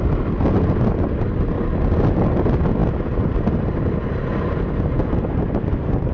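Motorcycle engine running at road speed, with heavy wind buffeting on the microphone.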